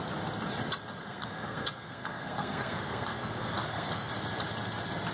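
International Cub Lo-Boy garden tractor's small engine running steadily at low speed as the tractor rolls slowly past, with a couple of light clicks in the first half.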